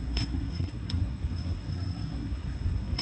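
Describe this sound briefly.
Steady low background rumble, with a few light metallic clicks and clinks of steel tooling: a hardened punch being slid into and taken out of a steel die block.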